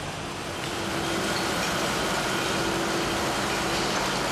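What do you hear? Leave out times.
Waste-plant machinery running steadily: an even mechanical noise with a faint hum.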